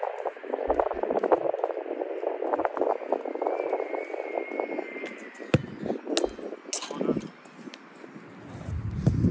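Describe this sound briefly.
Soccer balls being kicked on artificial turf during a passing and dribbling drill.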